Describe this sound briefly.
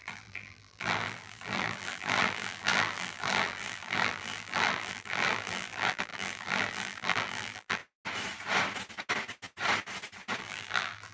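Onion, ginger and garlic being grated by hand on a grater: quieter handling sounds.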